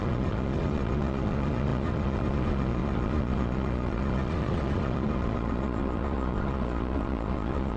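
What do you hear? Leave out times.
Compact tractor engine running steadily under load, driving a Woodland Mills WG24 PTO stump grinder's 24-inch cutting wheel as it grinds into a stump.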